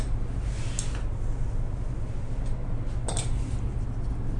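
Steady low hum in the kitchen, with a short sharp click at the start as the metal pastry wheel is set down on the granite counter, then faint soft rustles of hands handling sheets of croissant dough.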